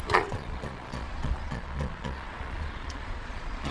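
Fuel filler cap on a Honda NSR50's tank being unlocked with its key and opened: a sharp click about a third of a second in, then small knocks and handling noises, over a steady low rumble.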